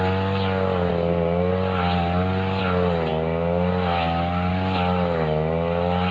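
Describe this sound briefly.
Backpack two-stroke brush cutter with a metal blade running under load while cutting grass.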